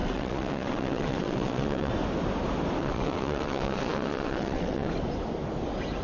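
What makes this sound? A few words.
ocean surf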